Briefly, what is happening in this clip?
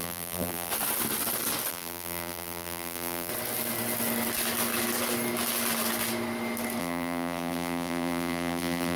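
Shark Navigator upright vacuum running on carpet, its brush roll and suction pulling up clumps of fluffy stuffing and balloon scraps, the noise swelling and easing as it is pushed back and forth.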